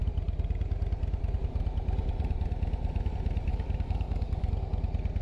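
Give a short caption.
A 2016 Harley-Davidson Fat Boy's 103-cubic-inch fuel-injected V-twin idling steadily through its stock chrome dual exhaust.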